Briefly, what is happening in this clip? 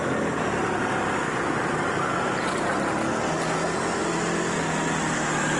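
Three-wheeler and four-wheeler ATV engines running as the machines ride through shallow muddy water.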